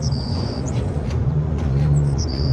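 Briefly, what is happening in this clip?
Birds chirping: a run of quick, high, falling chirps.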